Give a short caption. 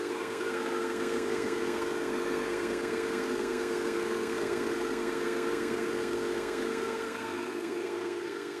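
Refrigerant recovery machine running steadily, its compressor pumping refrigerant out of a freezer's high and low sides through the gauge manifold.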